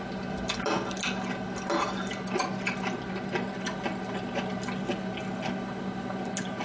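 Metal spoon clinking and scraping against a ceramic rice bowl: scattered light clicks at irregular intervals, a few of them sharper, about a second and one and a half seconds in.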